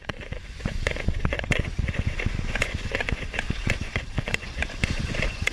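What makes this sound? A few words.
water splashing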